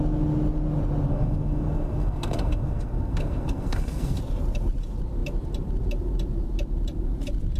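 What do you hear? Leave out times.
Car driving on city streets, heard from inside the car: a steady low rumble of engine and road, with scattered short clicks and rattles.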